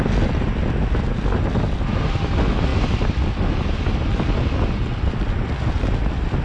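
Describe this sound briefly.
Steady wind rushing over the microphone of a camera carried on a bicycle ridden at race speed.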